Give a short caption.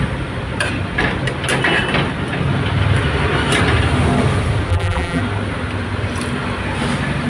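Metal ladle clinking and scraping against an aluminium pressure cooker pot as rice, vegetables and gravy are stirred, with scattered sharp knocks over a steady low hum.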